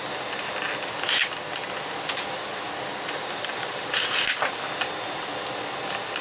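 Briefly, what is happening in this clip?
Pliers pulling metal pins out of a walleye mount's skin and form: scattered sharp metallic clicks and clinks, about a dozen of them at uneven intervals, over a faint steady hum.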